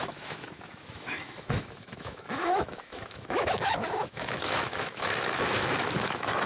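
Zipper being pulled open on a bag holding an ARB awning room, with rustling and scraping of the bag fabric as it is handled. There is a single sharp knock about one and a half seconds in.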